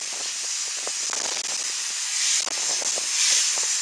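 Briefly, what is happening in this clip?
Somerset & Dorset Joint Railway 7F 2-8-0 steam locomotive No. 53808 approaching under steam with its cylinder drain cocks open.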